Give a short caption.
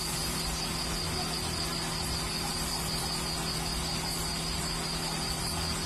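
A cricket trilling: one high, evenly pulsing note that keeps going without a break, over a steady low hum.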